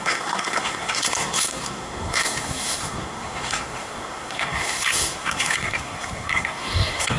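Small plastic clicks and ratcheting from a 1/34-scale First Gear diecast rear-loader garbage truck model as its rear hopper mechanism is worked by hand, along with tiny plastic trash cans being set down and tipped: a scattered series of sharp clicks, some in quick clusters.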